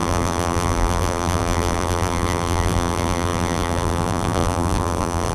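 Steady low outdoor background noise with faint short chirps, then one sharp click near the end from the baitcasting reel being handled.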